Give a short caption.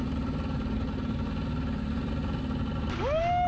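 Outboard motor of an open wooden fishing boat running steadily under way, with water rushing past the hull.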